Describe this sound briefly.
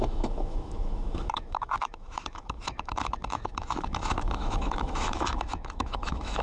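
Fingers handling the dash camera right at its microphone.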